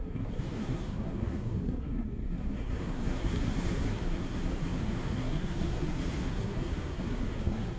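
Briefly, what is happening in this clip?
Airflow of a tandem paraglider in flight rushing over the camera's microphone.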